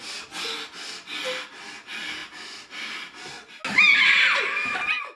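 A gagged woman breathing fast and hard through her nose, about three breaths a second. About three and a half seconds in she lets out a loud cry through the gag, bending in pitch, which cuts off suddenly about a second and a half later.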